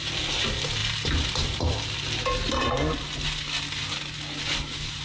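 Fried rice sizzling in a nonstick fried rice pan on a gas burner while a spatula stirs and scrapes it, with several scrapes and knocks. The loudest is about two and a half seconds in, and the sizzle quietens after that.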